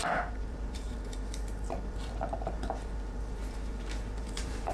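A chef's knife cuts through an onion onto a wooden cutting board once, about a quarter second in, followed by faint light ticks and crackles as the onion layers are pulled apart by hand.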